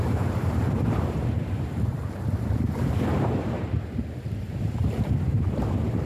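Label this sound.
waves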